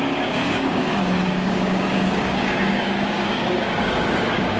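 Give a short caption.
Ford Crown Victoria's swapped-in 5.4-litre V8 revving up and running at a drag-strip launch.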